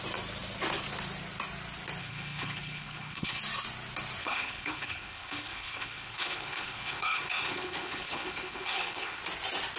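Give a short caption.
A metal spatula stirs river snails in their shells together with boiled potato in a steel kadai.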